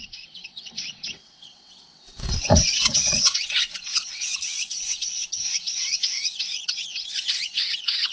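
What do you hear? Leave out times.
Nestlings begging in the nest.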